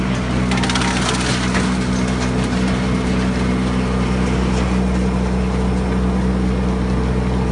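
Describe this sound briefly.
Trailed wood chipper running steadily while its toothed feed rollers draw in and crush a Leylandii log and branches.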